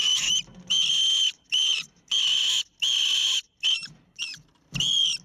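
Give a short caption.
Rat caught in a wire cage trap giving repeated high-pitched alarm squeals: short, wavering shrieks in quick series.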